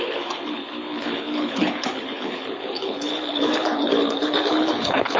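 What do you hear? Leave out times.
Model steam locomotive running along the track, its small electric motor and gears whirring steadily.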